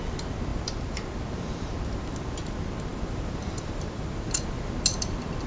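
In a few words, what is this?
hand tools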